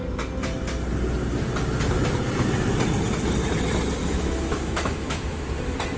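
Pakistan Railways ZCU-20 diesel-electric locomotive passing close by at speed, its engine running with a heavy rumble, then a luggage van and coaches following with wheels clacking over the rail joints in quick, irregular clicks.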